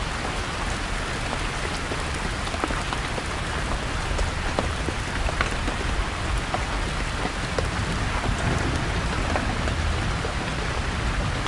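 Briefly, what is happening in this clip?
Heavy rain falling steadily on a canvas tent, a dense hiss with separate drop taps, over a low, steady rumble of distant thunder.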